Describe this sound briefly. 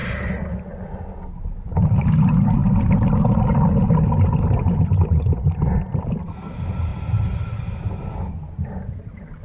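Scuba diver breathing underwater through a regulator.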